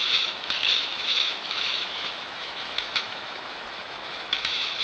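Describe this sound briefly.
Outdoor meadow ambience picked up by a trail camera.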